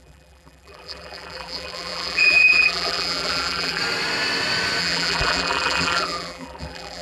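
Ecovacs Deebot M80 Pro robot vacuum's motor spinning up with a rising whine, a short loud beep about two and a half seconds in, then running steadily. Near the end the whine falls away as the motor winds down.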